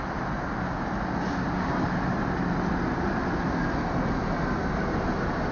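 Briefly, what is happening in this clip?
TEM2M diesel shunting locomotive hauling a freight train slowly: steady diesel rumble and the grind of wheels on rail, growing gradually louder as it draws nearer.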